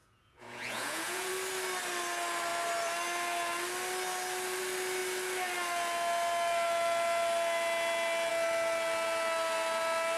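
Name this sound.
router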